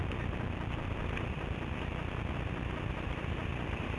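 Whitewater rapids rushing and churning, heard from a small boat in the middle of the rapid as a loud, steady roar of water.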